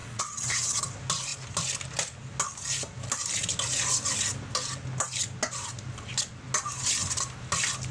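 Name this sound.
utensil in bowl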